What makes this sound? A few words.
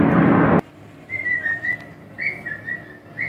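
aircraft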